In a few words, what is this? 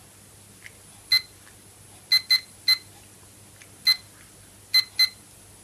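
clicks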